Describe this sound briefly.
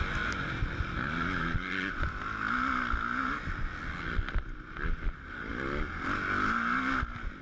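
Motocross bike engine heard close up from a handlebar-mounted camera, revving up and dropping back over and over as the rider accelerates, shifts and brakes around the track. Frequent sharp knocks from the bike over rough ground.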